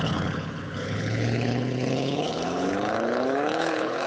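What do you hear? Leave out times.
Audi RS6 Avant's twin-turbo V8 pulling away hard.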